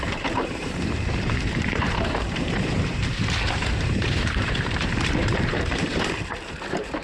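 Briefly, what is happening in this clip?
Mountain bike ridden along a dirt singletrack: tyres rolling and crunching over the trail, with frequent short knocks and rattles from the bike over bumps, and wind buffeting the microphone.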